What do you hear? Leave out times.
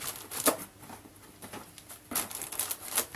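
Handling noise as a pistol and a block of cartridges are set into a cardboard box: scattered clicks, light knocks and rustling.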